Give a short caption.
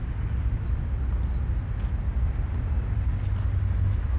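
Steady low rumble of outdoor background noise, with scattered faint clicks over it.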